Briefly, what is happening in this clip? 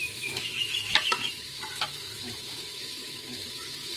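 Black chickpea curry bubbling and sizzling steadily in a large cooking pot, with a few sharp clicks and knocks and two brief high squeaks.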